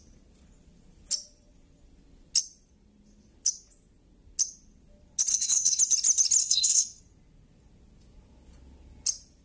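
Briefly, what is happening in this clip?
Little spiderhunter (sogok ontong) calling.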